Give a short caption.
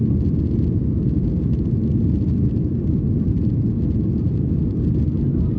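Cabin noise of a Boeing 737 jet airliner rolling along the runway: a steady low rumble of the engines and the wheels.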